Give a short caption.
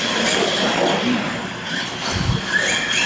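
Radio-controlled monster trucks racing across a hard indoor floor.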